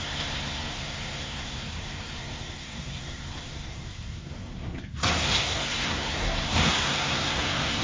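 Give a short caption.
Steam hissing off hot sauna-stove stones as water hits them, the hiss slowly fading.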